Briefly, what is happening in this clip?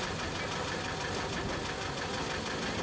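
Engine of a small park train running steadily, heard from aboard the open carriage as it rides along.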